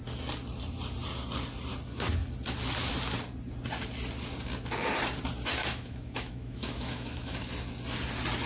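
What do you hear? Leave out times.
A knife cutting packing tape along the seam of a styrofoam shipping box: scattered short scratching, tearing strokes.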